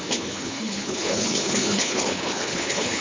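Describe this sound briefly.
Double-deck Z22500 electric multiple unit passing close by at speed: a steady rush of wheels on rail with a rapid clatter over the rail joints and a low hum.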